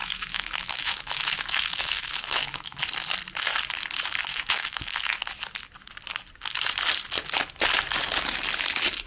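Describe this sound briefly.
Foil and clear plastic wrappers crinkling and tearing as a chocolate surprise egg and candies are unwrapped by hand.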